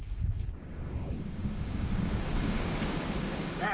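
Wind rumbling on the microphone, a steady low noise.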